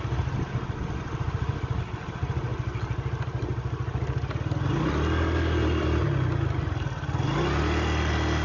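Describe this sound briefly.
A small motor scooter's engine running under way, its note rising and easing off several times as the throttle is worked.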